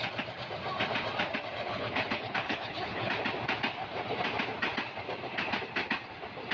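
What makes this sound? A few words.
train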